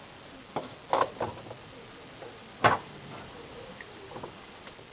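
Handling noise: a few scattered light clicks and taps, the sharpest about three seconds in, over faint room hiss.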